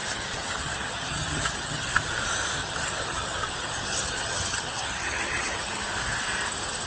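Night insects trilling steadily in a high pitch, with a few faint clicks.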